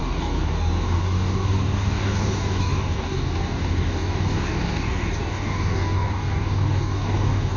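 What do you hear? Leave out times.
Heavy diesel engine of earthmoving machinery running steadily with a deep, even hum, and a faint high whine that wavers in pitch now and then.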